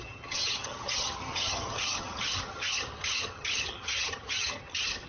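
Ratchet wrench with a socket clicking in quick, even strokes, about three a second, as it turns a PTFE-taped bolt into a water-filled snowmobile crankshaft. This is meant to press the drive clutch off the crankshaft taper hydraulically.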